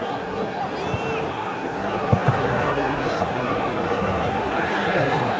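Pitch-side ambience of a professional football match in an empty stadium: steady background noise with faint, distant voices from the pitch. There is a single knock about two seconds in.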